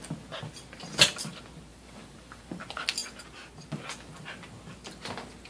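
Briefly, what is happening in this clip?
A dog and a cat play-fighting, with irregular bursts of scuffling and dog sounds.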